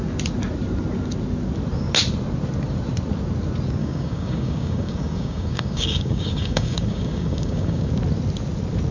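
A large knife cutting up a whole raw chicken on a wooden stump: a few sharp clicks and knocks, the loudest about two seconds in, over a low steady background. Faint bird chirps in the middle.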